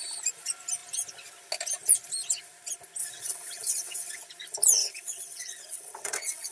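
Raw chicken pieces sizzling and crackling as they go into a non-stick frying pan of hot tomato masala and are stirred with a silicone spatula, with many short, irregular squeaks as the spatula and meat scrape across the pan.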